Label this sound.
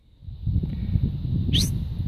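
microphone rumble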